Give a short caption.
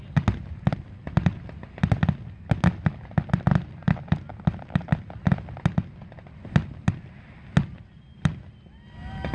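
Fireworks grand finale.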